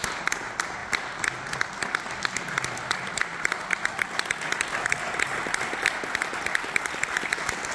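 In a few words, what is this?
applause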